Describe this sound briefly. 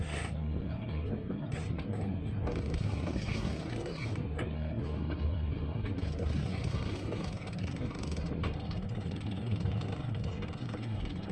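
Sailboat winch being cranked with a handle.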